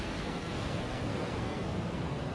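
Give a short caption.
Breaking waves and churning water in an artificial surf pool, a steady wash of noise.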